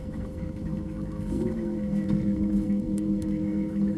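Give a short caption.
Steady machine hum with several tones, under scattered clicks and short squeaks from gloved hands handling the plastic cell holder of a lithium-ion tool battery pack.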